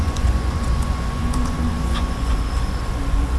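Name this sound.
mouse click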